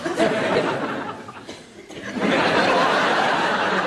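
Studio audience laughing in two waves: a burst at the start that dies down, then a bigger, sustained swell from about halfway through.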